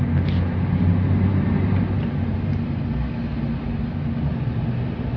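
MAN TGM 26.340 recycling truck's diesel engine running steadily at a standstill, a low hum that is a little louder in the first two seconds.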